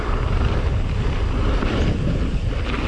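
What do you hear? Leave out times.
Wind buffeting an action camera's microphone on a fast-moving mountain bike.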